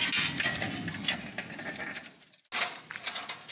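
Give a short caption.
Irregular knocks, scrapes and rubbing of objects being handled.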